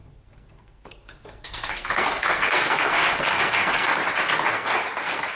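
Audience applauding: a few scattered claps about a second in, then full applause from about one and a half seconds in.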